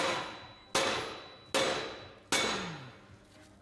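Four hammer blows on a car's metal exhaust pipe, each a sharp clang that rings and fades, evenly spaced about a second apart: knocking at a joint rusted fast over 30 years.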